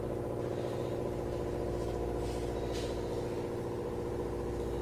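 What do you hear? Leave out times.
Steady, engine-like mechanical drone of a machine running nearby.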